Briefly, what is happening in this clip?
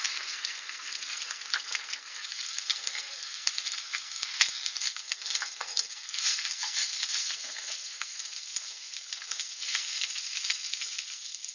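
Eggs frying in oil in a metal frying pan.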